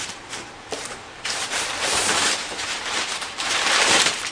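Rustling and scraping of packaging being handled, in several short bursts, the longest about a second long.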